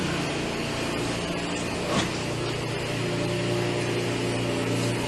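A steady low mechanical hum, with a couple of faint knocks about half a second and two seconds in.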